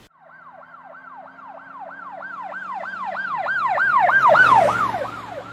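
Emergency-vehicle siren on a fast yelp, about three to four rising-and-falling wails a second. It swells to its loudest about four and a half seconds in, then drops a little in pitch and fades as it passes.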